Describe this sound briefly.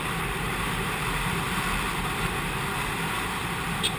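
TVS Apache RTR 180's single-cylinder four-stroke engine running steadily at cruising speed, mixed with wind rushing over the camera microphone.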